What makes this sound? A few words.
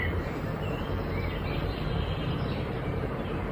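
bird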